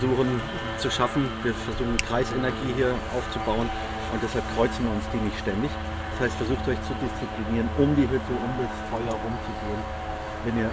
grube louise, schwitzhütte, preparation talk
shamanistic chief of a "schwitzhütten" ceremony describes parts of the procedure
soundmap nrw: social ambiences/ listen to the people - in & outdoor nearfield recordings